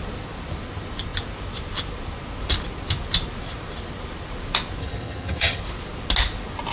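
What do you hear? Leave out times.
Small parts of a scale-model car being handled and worked: scattered light clicks and taps.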